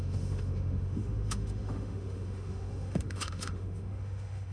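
Dodge Charger R/T's 5.7-litre Hemi V8 running at idle, heard from inside the cabin as a steady low hum. A few short sharp clicks and rattles come over it, in a cluster about three seconds in and once more near the end.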